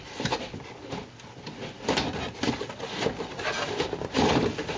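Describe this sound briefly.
Toy packaging being handled: irregular rustles, taps and clicks.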